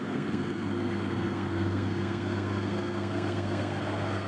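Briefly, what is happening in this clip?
Hino 500 dump truck's diesel engine running steadily and loudly under load as the truck climbs and drives up close past.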